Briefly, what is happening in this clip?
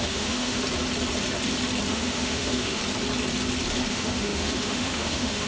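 Bathtub tap running full into a tub of bubble bath, a steady rush of water pouring into the foam, with a steady hum under it.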